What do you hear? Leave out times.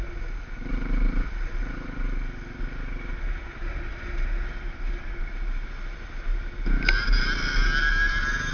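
Enduro motorcycle engine riding off-road, its revs rising and falling repeatedly as the throttle is worked, with occasional sharp knocks and clatter from the bike over rough ground.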